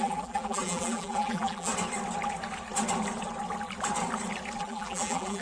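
Water from a mini water pump streaming out of a thin plastic tube and splashing over mud-caked toy vehicles: a steady rushing trickle, with a constant hum underneath from the pump.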